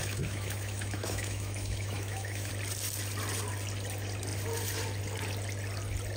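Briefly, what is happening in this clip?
Water trickling and pouring steadily into a garden pond from a pipe outlet, with small irregular splashes. A steady low hum runs underneath.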